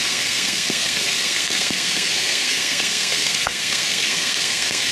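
Heavy rain pouring down, a steady hiss with scattered drops ticking close by and one sharper tap a little past halfway.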